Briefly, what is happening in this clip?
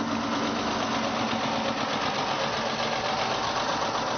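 Ikarus 260 bus's diesel engine running steadily at low revs as the bus pulls slowly away.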